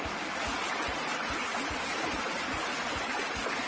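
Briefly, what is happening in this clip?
Fast shallow stream pouring over flat rock ledges right at the microphone: a steady rush of water with frequent low gurgling thuds underneath.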